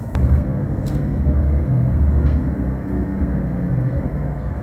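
Low rumble of a vehicle engine running in the background, swelling to its loudest about halfway through and then easing off.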